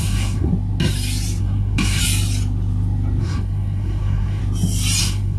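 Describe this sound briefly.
Knife blade stroked back and forth across a whetstone.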